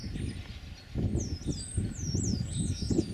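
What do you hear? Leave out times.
Small songbird calling repeatedly outdoors.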